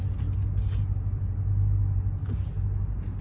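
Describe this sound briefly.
Car running at low speed, a steady low hum and rumble heard from inside the cabin as it rolls slowly.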